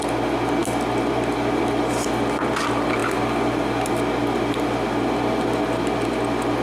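A few light clicks and ticks of small lock pins and tools being handled while a pin-in-pin cylinder lock is taken apart, with a short cluster of them about two and a half to three seconds in, over a steady background hum.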